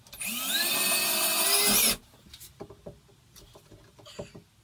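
DeWalt cordless drill with a quarter-inch bit drilling a hole into the wall. The motor spins up with a rising whine about half a second in, runs for nearly two seconds, then stops. A few faint clicks follow.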